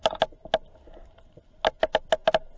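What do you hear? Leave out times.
Underwater fish call.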